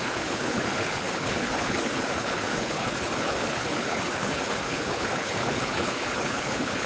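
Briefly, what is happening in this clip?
Mountain brook spilling over a small rocky cascade: a steady rush of water.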